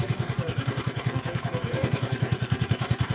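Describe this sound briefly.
Small boat engine running steadily with a rapid, even chugging.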